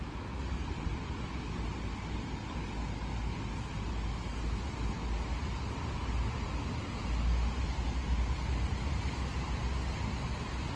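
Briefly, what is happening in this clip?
Steady road traffic noise from cars on wet roads.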